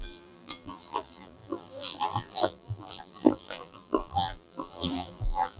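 Wire hand whisk stirring thick muffin batter in a glass bowl, its wires clicking and tapping against the glass at an uneven pace.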